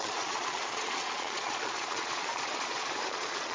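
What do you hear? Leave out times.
Water gushing steadily from two pipe spouts and splashing into a concrete tank full of water.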